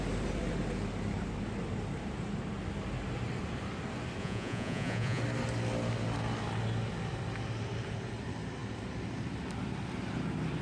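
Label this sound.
vehicle engine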